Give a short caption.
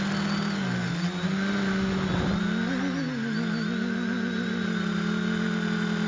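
Electric motors and propellers of a small radio-controlled drone, heard from its onboard camera: a steady, loud buzz made of several close tones.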